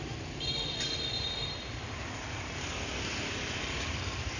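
Motorbike riding through street traffic: a steady low engine and road rumble, with a brief high squeal lasting about a second and a half, starting about half a second in.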